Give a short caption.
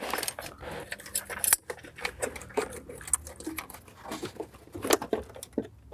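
Aftermarket amplifier wiring harness being pulled up behind a car dashboard: irregular rustling of cables and clicking and clattering of plastic connectors against the dash panels.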